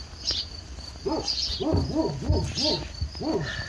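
A run of repeated hooting animal calls, about three a second, starting about a second in.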